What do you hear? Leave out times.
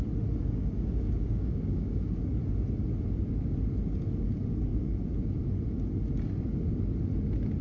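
Steady low rumble inside the passenger cabin of a Boeing 757-200 twinjet descending on approach: engine and airflow noise, with a faint steady tone above it.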